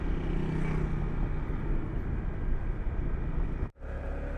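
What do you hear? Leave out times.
Motorcycle engine running steadily while riding, with wind and road noise on the rider's microphone.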